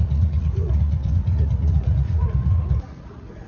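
Loud, steady low rumble with faint voices over it, cutting off abruptly about two and a half seconds in.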